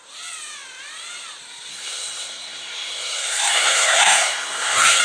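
FPV quadcopter motors whining, the pitch swinging up and down again and again with the throttle and growing louder toward the end.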